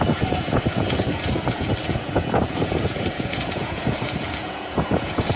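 Rapid, irregular clattering and knocking, several sharp knocks a second over a continuous rattle.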